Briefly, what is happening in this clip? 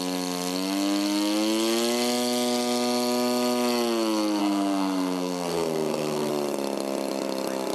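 Engine of a 70-inch 3DHS Slick radio-control aerobatic plane flying overhead.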